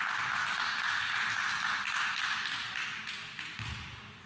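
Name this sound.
buzzer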